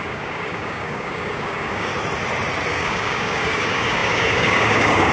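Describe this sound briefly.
Indian Railways ICF passenger coaches rolling past at speed.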